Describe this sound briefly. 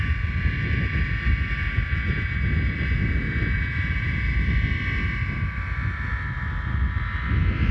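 Homemade aeolian harp of plastic water pipe and fishing-line strings sounding in the wind.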